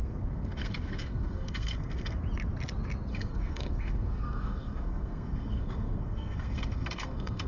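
Two cats eating their food: irregular crunching and smacking clicks of chewing over a steady low rumble.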